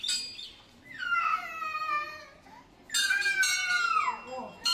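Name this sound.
temple bell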